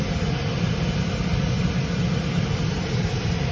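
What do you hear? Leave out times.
Wet/dry shop vacuum running steadily, a constant motor drone with rushing air, used to suck up water in the air handler's condensate area.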